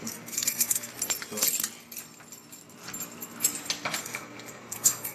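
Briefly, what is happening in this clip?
A bunch of keys jangling and clinking as it is handled, with irregular sharp clinks throughout.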